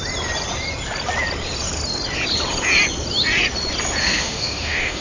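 Wetland nature ambience: a steady high insect drone with a rapid repeating chirp. From about halfway through, five short animal calls repeat roughly every two-thirds of a second.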